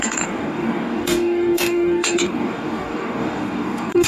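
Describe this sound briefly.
Blacksmith's hammer striking a red-hot knife blade on a steel anvil, each blow ringing brightly, over a steady ringing tone. A few scattered blows come first.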